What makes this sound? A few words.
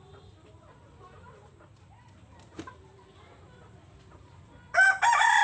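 rooster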